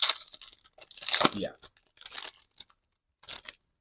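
Foil wrapper of a Topps baseball card pack being torn open by hand, in a few irregular rips and crinkles.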